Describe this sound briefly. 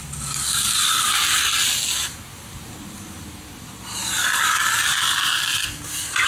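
Pencil drawn along the edge of a short MDF spacer strip on a painted wall.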